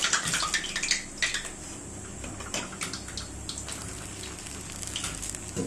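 Water splashing and dripping in a steel bowl as fried urad dal vadas are dropped in to soak, with many small splashes in the first second or so that thin out to scattered drips.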